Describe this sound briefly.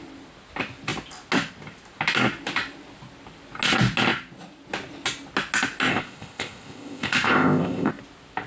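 Plastic ball-track cat toy being batted and pawed by a kitten: about a dozen irregular knocks and clicks.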